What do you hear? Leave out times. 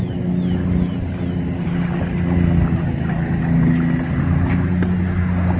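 Suzuki outboard motor on a bay boat running low and steady at slow speed with a constant hum.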